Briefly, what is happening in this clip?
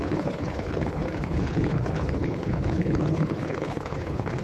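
Heavy rain pouring onto a flat concrete rooftop and splashing into standing water.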